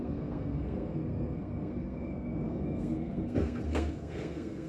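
Steady low rumble heard inside a tram as it slows into a stop, with a couple of clunks about three and a half to four seconds in. The rumble is a little quieter after that, as the tram comes to rest at the platform.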